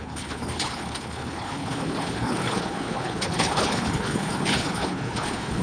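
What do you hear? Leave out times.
Automated side-loader garbage truck at work: the diesel engine revs as the hydraulic arm lifts and tips wheeled carts into the hopper, with repeated knocks and clanks from the carts and arm, and air-brake hiss.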